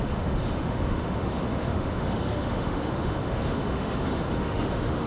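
Steady rushing of a swollen, fast-flowing river, with small birds chirping briefly and often over it.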